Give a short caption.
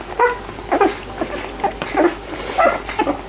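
Week-old rough collie puppies nursing from their mother: a dense run of quick wet suckling clicks and smacks, with small squeaks in between.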